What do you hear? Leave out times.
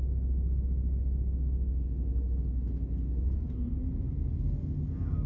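Class 172 Turbostar's underfloor diesel engine and ZF transmission, heard from inside the carriage: a steady rumble while the train stands at the platform.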